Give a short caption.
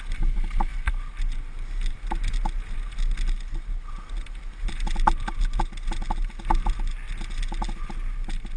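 Bicycle riding over a rough, muddy dirt trail: steady wind rumble on the action camera's microphone and tyre noise.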